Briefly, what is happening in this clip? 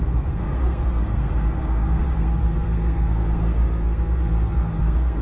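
Volkswagen Amarok pickup's engine running steadily, a low rumble with no change in pitch.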